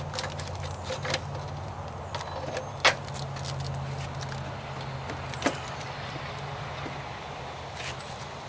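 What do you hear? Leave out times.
Scattered sharp clicks and knocks of a plastic headlight assembly being handled and pressed into its mounting holes on a minivan's front end.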